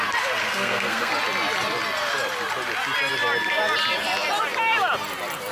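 Several spectators talking and calling out at once, their voices overlapping into unclear chatter.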